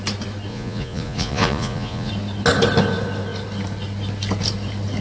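Small clicks and knocks of plastic wall sockets, wires and a screwdriver being handled and set down on a wooden board, the loudest a sharp knock with a brief ring about two seconds in, then a couple of lighter clicks. A steady low hum lies underneath.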